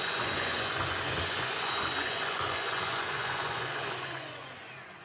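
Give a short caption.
Electric hand mixer running, its twin beaters whisking eggs, sugar and butter into a creamy batter in a glass bowl.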